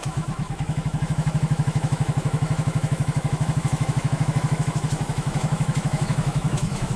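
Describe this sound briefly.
Engine of the vehicle being ridden in, running steadily as it travels.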